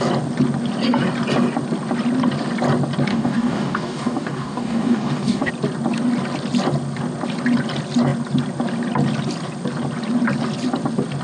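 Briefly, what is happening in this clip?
A paddle dipping and pulling through water, with many small irregular splashes and drips.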